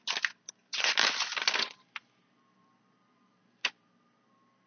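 Paper flyers rustling and crinkling as they are handled, in a few short bursts and then a longer rustle lasting about a second. A light tap follows, and a sharper click near the end.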